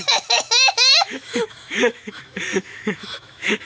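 Young girl's disgusted vocal reaction: a quick run of high squeals, then a string of short, low laugh-like sounds.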